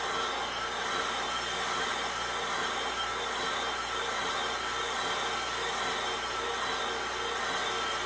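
Atlas brake lathe running with its tool bits cutting across a cast-iron brake rotor: a steady scraping hiss over a motor whine with several held tones.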